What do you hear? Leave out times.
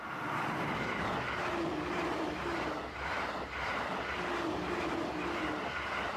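Two JR E531-series electric commuter trains passing at high speed, over 125 km/h, one after the other. Each is a loud rush of wheel-on-rail noise with a fast rhythmic clatter.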